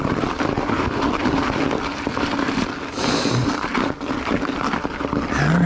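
Ibis Ripmo V2 mountain bike's 2.5-inch tyres crunching and cracking through a thin crust of ice over snow on a slow climb, a dense crackle throughout. Near the end comes a brief low grunt-like sound.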